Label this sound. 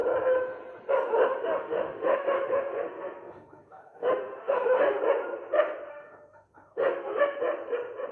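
dog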